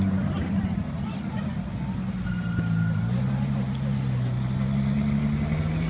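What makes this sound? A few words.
car engine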